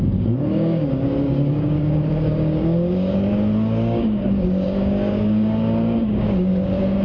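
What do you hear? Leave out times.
Rally car engine heard from inside the cabin, idling steadily.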